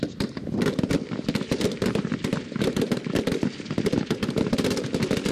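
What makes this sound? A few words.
rifle fire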